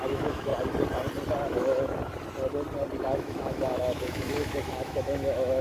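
Wind buffeting the microphone of a moving motorcycle, a steady choppy low rumble, with a voice talking indistinctly over it.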